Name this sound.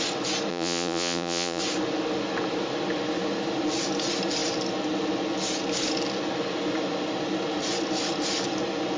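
spray can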